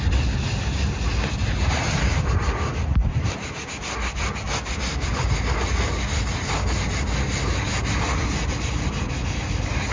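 Scratch-remover polish being rubbed by hand into a car's paintwork, a quiet steady rubbing made of many short strokes, with one sharp knock about three seconds in.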